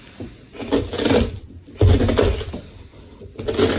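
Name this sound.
ice cream scoop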